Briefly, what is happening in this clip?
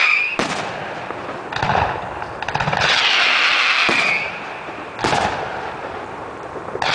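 Aerial fireworks display.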